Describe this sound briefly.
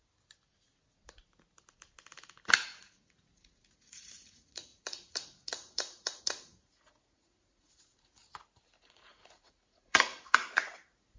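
Small plastic slime containers being handled and opened, with crinkling and tearing of plastic and scattered clicks.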